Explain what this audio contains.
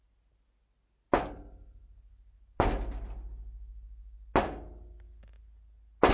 Sound effects > Other
Soft Sheet Metal Impacts
Tapping an old radiator heater made of thin pieces of sheet metal with my fist.
interaction, impact, medium-soft, Metal